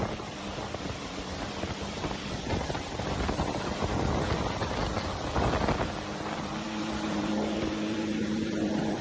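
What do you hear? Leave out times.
Jet ski running at speed while towing a tube, its steady engine hum under the rush of wake and spray, with wind buffeting the microphone.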